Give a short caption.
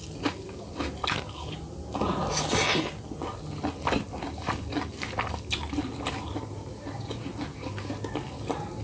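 Close-miked chewing and biting of chicken curry and rice: a run of wet mouth clicks and smacks, with a couple of louder crunches.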